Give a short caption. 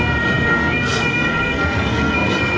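Loaded freight cars of a long mixed train rolling slowly past on a curve: steady wheel-and-rail rumble and clatter.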